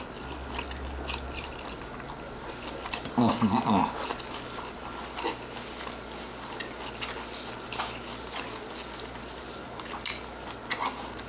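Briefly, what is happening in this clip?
A person chewing seafood close to the microphone, with small wet mouth clicks and smacks.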